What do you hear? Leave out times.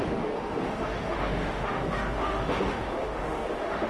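Electric commuter train running, heard from inside the passenger car: a steady rumble of the car and its wheels on the rails.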